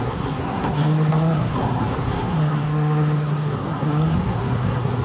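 Old Dodge pickup truck heard from inside its cab while cruising at steady speed: a steady low engine drone with road noise.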